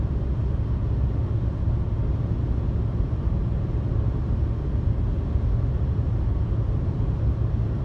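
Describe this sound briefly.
Steady road noise inside a car cruising at highway speed: a low tyre and engine rumble with a fainter hiss above it.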